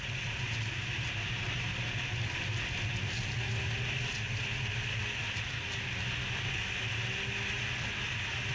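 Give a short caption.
Yamaha Viper XTX snowmobile's three-cylinder four-stroke engine running hard along a trail, under a steady rush of wind and track noise.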